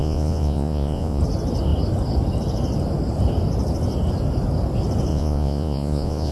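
Outdoor ambience: insects chirping in short, rapidly repeated high pulses over a steady low rushing noise.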